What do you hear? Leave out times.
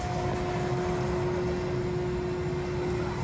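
Swing ship carnival ride in motion.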